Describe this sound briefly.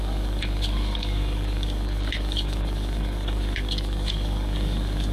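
Scattered sharp clicks of small plastic model-kit parts and hobby tools being picked up and set down on a workbench, about fifteen at irregular intervals, over a steady low electrical hum.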